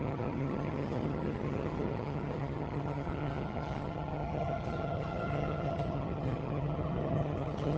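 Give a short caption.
SMRT C751B metro train heard from inside the car while running: steady rumble of wheels on rail under the whine of the electric traction motors, which rises in pitch as the train gathers speed.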